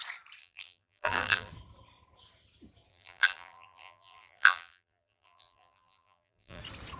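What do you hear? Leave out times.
Cut stinging catfish pieces being picked up off a wet stone floor and handled into a steel plate: a few sharp clinks and knocks.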